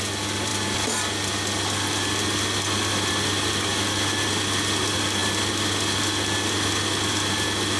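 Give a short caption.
Myford ML7 lathe running steadily with its chuck spinning, while a carbide turning tool takes light cuts off the hexagon end of a steel cam-lock spindle.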